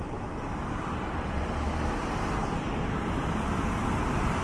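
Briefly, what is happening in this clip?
City street traffic.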